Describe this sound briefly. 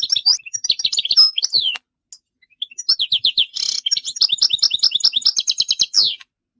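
European goldfinch singing: fast, high twittering trills and sweeping notes in three long phrases, with short pauses between them.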